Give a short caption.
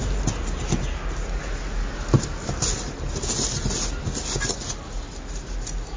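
Metal parts of a kerosene pressure lamp being handled and fitted together by hand: scattered light clicks, taps and scrapes of metal on metal.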